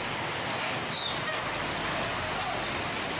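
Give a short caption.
Heavy trucks, motorcycles and cars rolling slowly over a railway level crossing: engine noise and tyre noise, with repeated knocks as wheels cross the rails and short high squeals, like brakes.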